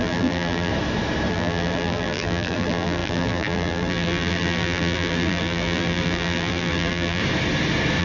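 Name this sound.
background noise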